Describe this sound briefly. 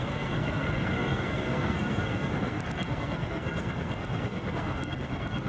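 Steady low city rumble with several steady high-pitched tones held throughout, of the kind PANN takes for trains.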